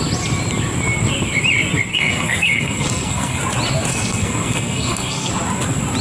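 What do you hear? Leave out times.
Birds chirping in short bouts, with a few lower sliding calls early on, over a steady high-pitched whine.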